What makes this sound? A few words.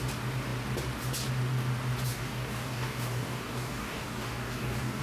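room hum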